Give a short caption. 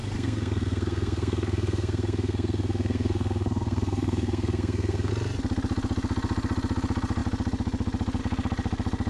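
Kawasaki KLX230SM's air-cooled single-cylinder four-stroke engine running through a Delta Barrel4-S aftermarket muffler as the bike rides over loose gravel.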